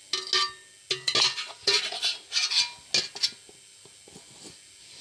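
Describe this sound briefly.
Irregular clicks and metallic clattering as the parts and stainless steel jug of a thermal mixer are handled and fitted back together.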